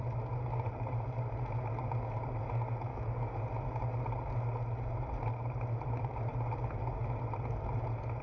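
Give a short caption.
Steady wind and road rumble picked up by a handlebar-mounted GoPro Hero 4 on a bicycle riding along a wet road: a loud, even low rumble with no breaks.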